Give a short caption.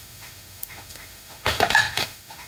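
Small ferrite transformer core halves and bobbin clicking and clinking as they are handled after being pulled apart.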